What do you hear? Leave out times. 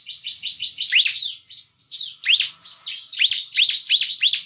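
Bar-winged prinia (ciblek) calling.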